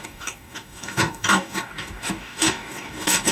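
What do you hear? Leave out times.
Irregular clicks and knocks of metal and plastic parts being handled and fitted while a video recorder is reassembled.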